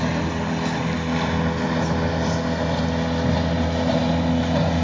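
Small motorboat's engine running at steady speed on the river, a low drone at an even pitch that grows slightly louder.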